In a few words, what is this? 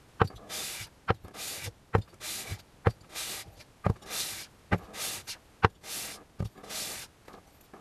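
sanding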